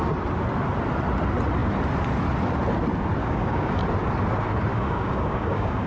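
Steady road traffic noise, heaviest in the low rumble, with no single vehicle standing out.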